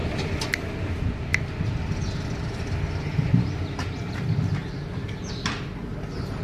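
Sharp metallic clicks and taps of a metal hand tool against engine parts, the loudest two about a second apart near the start, with short bird chirps in the background.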